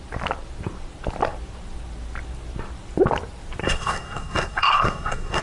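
Close-miked chewing and wet mouth sounds, in irregular short strokes. About four and a half seconds in, a glass drinking jar clinks sharply as it is set down on the table, the loudest sound here.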